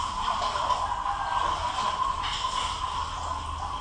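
Steady low background hiss with a faint, even whine underneath: the recording's own background noise.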